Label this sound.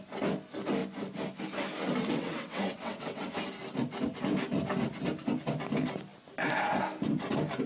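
wallpaper scraper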